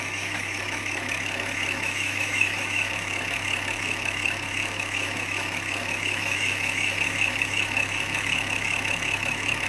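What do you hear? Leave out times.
A small machine's motor running steadily while a tungsten-tipped cutter turns in the valve guide, recutting a valve seat in a cast-iron A-Series cylinder head and shaving off curls of metal.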